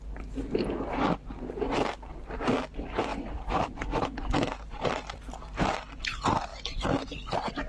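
Crunching of ice coated in passion fruit pulp being bitten and chewed close to the microphone: a steady run of sharp crunches, about two a second.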